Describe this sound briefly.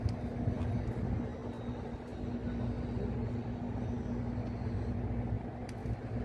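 A steady low mechanical hum with one constant tone running under it, and a few faint, sharp clicks scattered through.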